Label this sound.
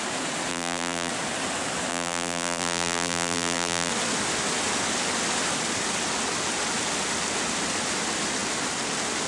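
floodwater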